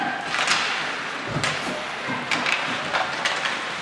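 Ice hockey play on the rink: skate blades scraping the ice with sharp clacks of sticks and puck, and a heavier thump about one and a half seconds in.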